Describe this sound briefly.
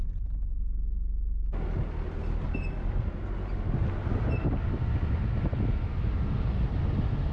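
Keys jingling and clicking as the ignition key of a Ford Courier ute is turned.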